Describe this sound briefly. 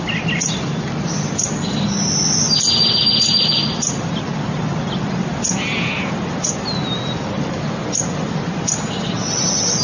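Birds chirping.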